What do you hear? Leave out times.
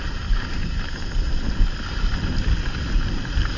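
Mountain bike riding along a dirt trail: a steady rush of wind on the camera's microphone over the tyres rolling on dirt and leaf litter.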